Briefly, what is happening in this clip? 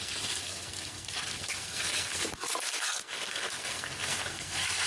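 Dry branches and dead leaves rustling and crackling as bundles of sticks are carried and bare feet walk over dry leaf litter, with many small snaps and clicks.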